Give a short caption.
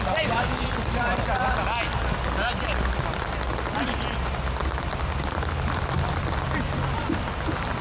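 Players shouting to each other across a football pitch, with one short, shrill blast of a referee's whistle late on, the loudest sound.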